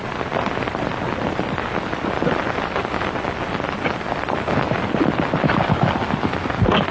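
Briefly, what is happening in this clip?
Action sound from a crackly early-1930s film soundtrack: an early open motor car running fast over rough ground, with several sharp cracks like gunshots.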